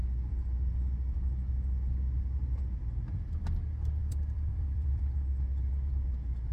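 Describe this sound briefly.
Steady low road rumble inside a moving car's cabin, engine and tyre noise, with a few light clicks now and then.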